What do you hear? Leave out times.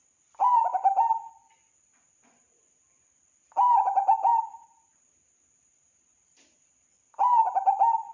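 Zebra dove (perkutut) cooing.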